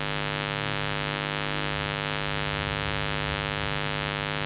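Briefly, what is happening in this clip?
Steady electrical mains hum: a constant buzzing drone made of many evenly spaced tones, unchanging throughout.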